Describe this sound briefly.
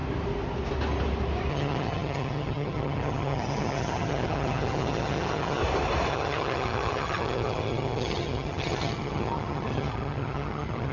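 Hiroshima Electric Railway streetcars running on street track amid city traffic: a steady rumble of wheels on rail, with a steady hum from a passing tram.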